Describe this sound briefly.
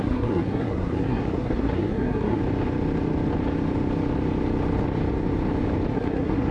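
2006 Arctic Cat 500 ATV's single-cylinder four-stroke engine running steadily under way.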